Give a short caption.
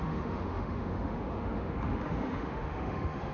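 Street traffic noise from cars passing on a busy multi-lane road, with wind rumbling on the microphone.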